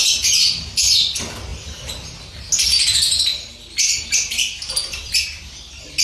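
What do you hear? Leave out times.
Fischer's lovebird chirping.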